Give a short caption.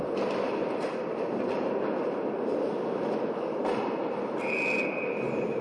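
Ice rink sounds of a hockey game in play: skates scraping on the ice.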